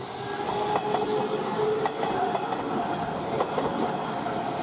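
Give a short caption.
Hanshin Mukogawa Line electric train passing close by: it rumbles louder as it approaches.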